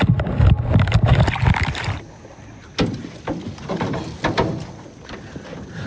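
Water rushing and sloshing for about two seconds as a crab pot is hauled up into a small aluminium boat, then a few separate knocks and clunks as the pot is handled on board.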